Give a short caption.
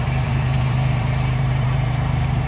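Diesel locomotive engine sound from a model train's sound system, running steadily as the train pulls a string of freight cars, swelling louder now and then.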